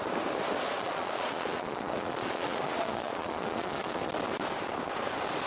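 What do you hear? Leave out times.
Wind buffeting the microphone on an open ship's deck over the rush of the sea along the hull.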